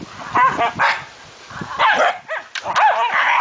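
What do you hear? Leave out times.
Several Scottish terriers yipping and barking in short, irregular bursts while they play and jump up.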